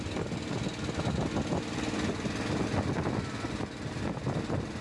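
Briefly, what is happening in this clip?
A small wooden passenger boat's engine running steadily while the boat is underway, a constant low drone.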